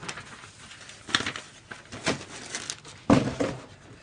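Packaging from a mailed package being crumpled and handled, in several short, irregular rustles.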